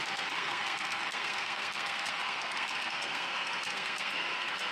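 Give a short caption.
HO-scale model tank cars rolling along the layout track: a steady whirring rumble of small metal wheels with frequent light clicks as the wheels cross the rail joints.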